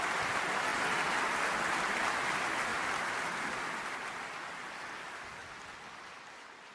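Audience applauding, steady at first and then fading away over the last few seconds.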